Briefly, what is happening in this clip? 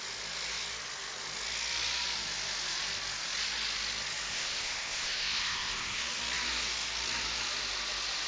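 Power sander running steadily with 80-grit paper on body filler, a constant high-pitched rush with a faint wavering whine as the motor speed shifts under load.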